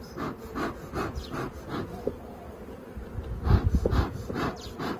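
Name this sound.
bee smoker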